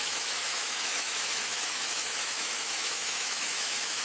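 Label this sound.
frying rice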